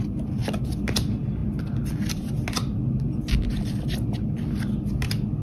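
Thin cardboard trading cards being slid one by one off the front of a hand-held stack and tucked behind it: soft, irregular clicks and rustles of card edges, over a faint low hum.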